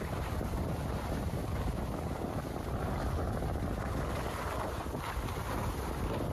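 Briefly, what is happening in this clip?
Wind rushing over the microphone of a skier moving downhill, with the hiss and scrape of skis sliding over snow.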